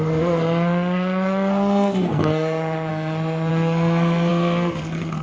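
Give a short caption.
A vehicle engine accelerating hard through the gears.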